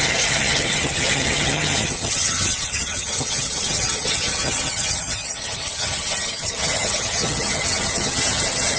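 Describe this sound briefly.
Carbureted petrol engine of a swing-blade portable sawmill running steadily while its circular blade skims the top face of a log.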